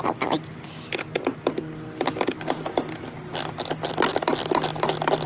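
Hand ratchet with an 8mm socket clicking in quick runs as it loosens a bolt on the cabin filter housing, with a denser run of clicks about two-thirds of the way through.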